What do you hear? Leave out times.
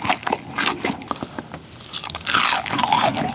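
Crispy deep-fried BBQ Golden Olive chicken being bitten and chewed close to the microphone.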